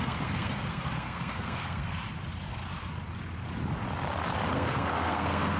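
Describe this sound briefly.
Spartan 7W Executive's Pratt & Whitney R-985 Wasp Junior nine-cylinder radial engine running at low power as the aircraft taxies on grass.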